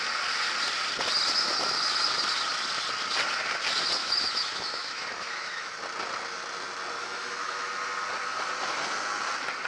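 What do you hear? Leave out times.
Yamaha RXS100's small two-stroke single-cylinder engine running under way.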